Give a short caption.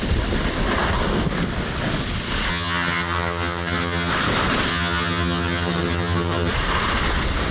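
Wind rushing over the microphone, mixed with the skibob's skis hissing and scraping over packed, tracked snow on a downhill run.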